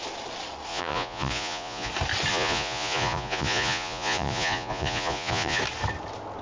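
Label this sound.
plastic bag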